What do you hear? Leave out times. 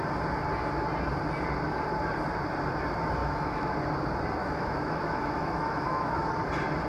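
Vertical wind tunnel running at flying speed: a constant rush of air with a steady fan hum under it, unchanging throughout.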